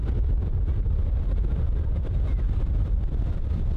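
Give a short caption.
Motorboat under way.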